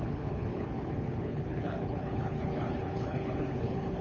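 Steady low drone of the KMP Putri Yasmin ro-ro ferry's engines, with a constant hum, under faint passenger chatter.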